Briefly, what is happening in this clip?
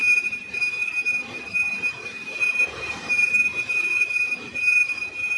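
A big lathe's cutting tool taking a cut along a large turning metal roller, giving a steady high-pitched squeal of tool on metal over uneven lower machine noise.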